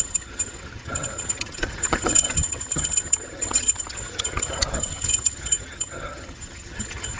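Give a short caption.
Cannondale Scalpel full-suspension mountain bike descending rough trail: a continuous clatter and rattle of the bike over roots and rocks, mixed with tyre noise on dirt.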